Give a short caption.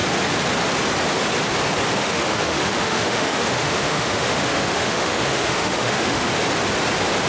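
Glacial meltwater river rushing through whitewater rapids over boulders: loud, steady churning of water with no let-up.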